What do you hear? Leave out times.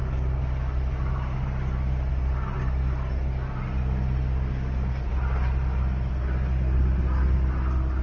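Motorboat's inboard engine running at a steady speed, heard on board as a constant low drone.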